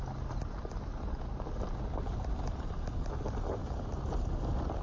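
Wind buffeting a phone's microphone outdoors: a steady low rumble with irregular crackles running through it.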